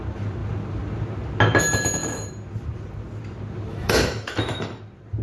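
Two heavy sledgehammer blows on steel, about two and a half seconds apart, each ringing briefly with a short clatter after it.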